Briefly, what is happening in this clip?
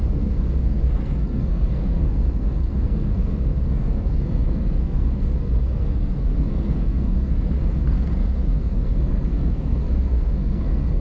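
Steady low rumble inside the cabin of an Airbus A220 taxiing, from its Pratt & Whitney PW1500G geared turbofan engines and the airframe rolling along the taxiway.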